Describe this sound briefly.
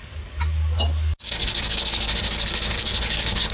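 Curved wooden axe handle being shaped against a spinning electric grinder's sanding disc.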